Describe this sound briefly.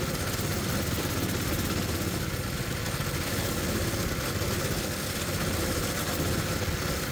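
Coleman mini bike's small single-cylinder four-stroke engine running steadily under way.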